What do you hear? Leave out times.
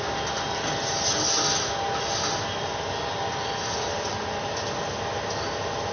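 A steady mechanical hum of running room equipment.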